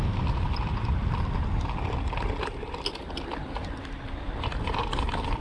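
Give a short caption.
Wind rushing over the microphone, with tyre rumble from an electric tandem bicycle riding at about 20 mph, partly over brick pavement.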